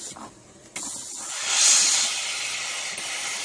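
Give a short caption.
Steam iron releasing steam onto cotton fabric: first a short hiss.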